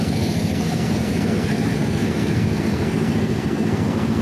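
A loud, steady low engine drone with no change in pitch.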